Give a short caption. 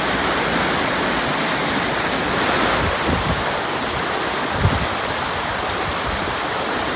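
Steady rush of a river in flood, its fast current running high over its banks.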